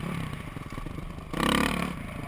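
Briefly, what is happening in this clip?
Dirt bike engine revving up and easing off again and again as the bike is ridden over a steep, rutted dirt track, heard from the rider's helmet.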